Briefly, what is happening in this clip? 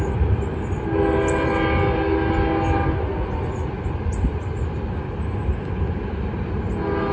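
Diesel freight locomotive's multi-note air horn blowing in separate blasts over a steady low rumble.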